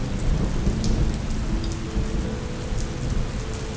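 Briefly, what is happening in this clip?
Steady rainfall with several low rolls of thunder.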